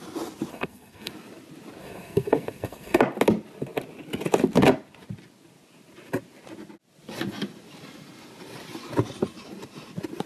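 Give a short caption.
Cardboard box rustling, scraping and bumping irregularly as a Sphynx cat moves and paws around inside it.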